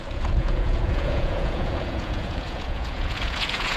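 Loud wind buffeting an outdoor microphone, cutting in suddenly, with the 2016 Corvette Stingray's V8 and tyres running low underneath as the car is driven slowly.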